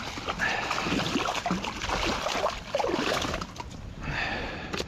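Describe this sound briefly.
A small hooked snook thrashing at the surface beside a kayak, making irregular splashes and water sloshing as it is brought to the boat and grabbed by hand.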